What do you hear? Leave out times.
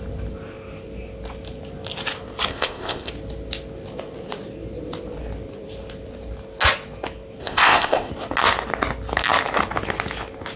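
Crinkling and tearing of a tablet's protective wrapper being handled and pulled open.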